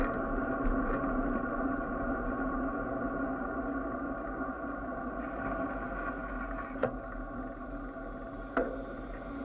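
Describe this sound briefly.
Ride noise from a bicycle-mounted camera: a steady hum of several held tones with a few sharp clicks scattered through.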